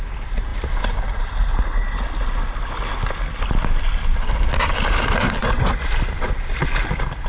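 Water rushing and splashing around an inflatable tube towed behind a motorboat, with a low wind rumble on the microphone and a few sharp knocks or splashes; it gets louder in the middle.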